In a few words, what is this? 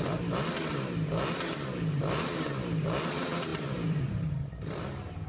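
motorcycle engine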